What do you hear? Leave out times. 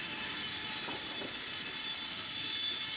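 Steam-driven sawmill running: a large circular saw blade spinning at speed while the log carriage is drawn along its rails toward it. The noise is steady, with a high whine that sweeps down in pitch a couple of times.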